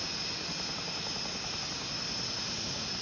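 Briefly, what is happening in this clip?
Aircraft engine running steadily, with a constant high-pitched whine over a broad rush of engine noise.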